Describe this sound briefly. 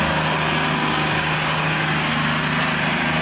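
Erie Bucyrus backhoe's three-cylinder diesel engine running steadily at idle.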